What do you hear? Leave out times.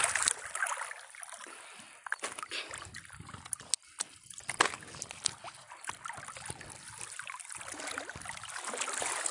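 Water splashing and trickling as a wet fishing net is hauled by hand up out of the water over the side of a small boat, with small irregular knocks and drips.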